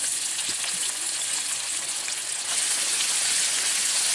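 Large floured chicken pieces deep-frying in hot oil in a wok: a steady, dense sizzle at the start of frying on high heat. It grows louder a little past halfway as another floured piece goes into the oil.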